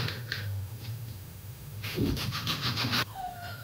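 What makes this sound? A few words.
knife cutting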